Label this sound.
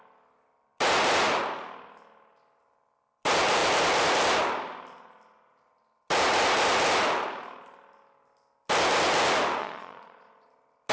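pistol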